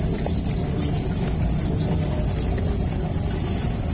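Steady, high-pitched insect chorus, a continuous shrill drone that does not change through the moment.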